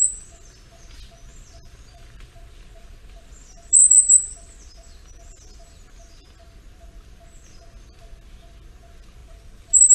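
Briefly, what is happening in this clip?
Vernal hanging parrot (Indian lorikeet) calling.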